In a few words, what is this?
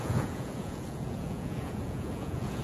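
rushing water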